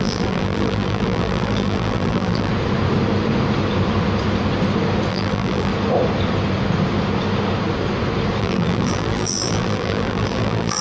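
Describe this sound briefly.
Steady low hum and hiss of an electric ceiling fan running in a hall.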